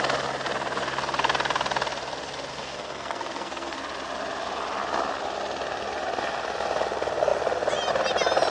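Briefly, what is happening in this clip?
Airbus AS350 helicopter's rotor and single turbine engine as it comes in to land.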